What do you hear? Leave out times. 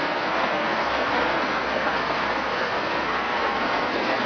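Floodwater rushing steadily down a lane and churning where it boils up through the broken road surface over a damaged culvert.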